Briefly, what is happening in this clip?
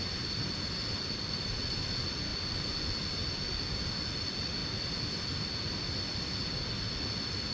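Steady, high-pitched drone of a jungle insect chorus, with a low, even rushing noise underneath.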